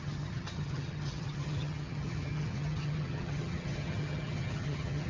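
Steady low rumble of road traffic, with a faint click about a second in.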